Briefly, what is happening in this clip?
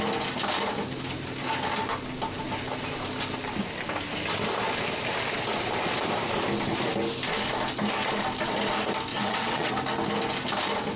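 Dump truck diesel engines running with a steady hum while rock and gravel slide out of a tipped bed, clattering and crackling down the bank into the water.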